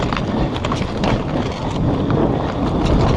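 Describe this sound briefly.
Wind rushing over the microphone and tyres running on a bumpy dirt trail as an electric mountain bike rides fast downhill, with many small knocks and rattles from the bike over the rough ground.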